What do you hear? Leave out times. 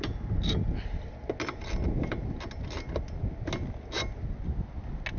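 Hand ratchet wrench clicking in short, irregular runs as the windshield wiper-arm nuts are loosened, with clinks of metal tools being handled.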